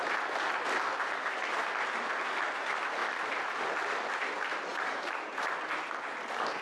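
A small crowd applauding: steady clapping with sharp single claps standing out.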